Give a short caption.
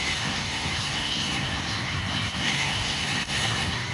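Steady outdoor background noise of street traffic, with a few faint clicks.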